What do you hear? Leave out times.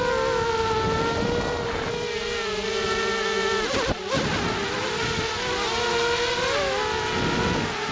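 ZMR250 FPV quadcopter's four 2300 kV brushless motors and propellers whining as heard from the onboard camera, the pitch rising and falling with throttle, over a low wind rumble.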